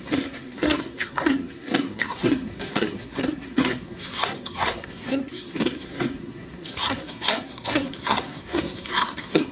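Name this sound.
ice chewing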